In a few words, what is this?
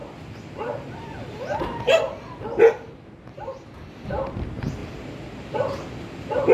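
dog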